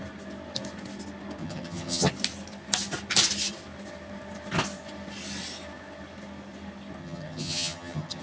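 Pattern-drafting tools handled on paper: a tape measure, marker and plastic ruler set down and moved across the sheet, giving a few scattered taps and clicks and short paper rustles over a steady low hum. Near the end, fabric rustles as a shirt is brought over the table.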